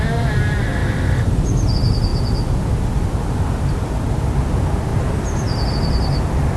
berlin: dorotheenstädtischer friedhof - the city, the country & me: dorotheenstadt cemetery, squeaking flagstaff
squeaking flagstaff from a nearby hotel, birds, traffic noise of hannoversche straße
the city, the country & me: april 10, 2011
Berlin, Germany, April 2011